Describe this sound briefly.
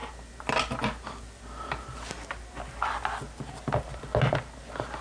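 Handling noise of a USB cable being plugged in and a tablet's folio case being opened on a table: a few light clicks and rustles.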